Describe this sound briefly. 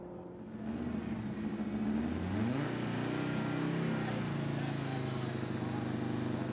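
Rally car engines at a rally sprint.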